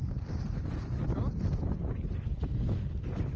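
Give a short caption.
Strong wind buffeting the camera's microphone: a loud, gusting, deep rumble.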